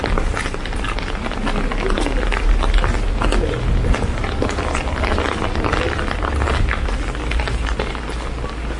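Footsteps of someone walking on a paved street, a run of irregular scuffs and clicks over a low steady rumble.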